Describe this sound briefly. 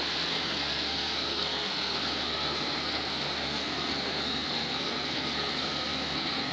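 Engines of two crawler tractors running steadily as they till a flooded rice paddy, a steady, unchanging mechanical noise.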